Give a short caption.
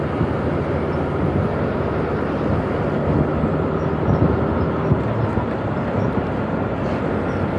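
Steady vehicle running noise: a continuous rumble with a low engine hum.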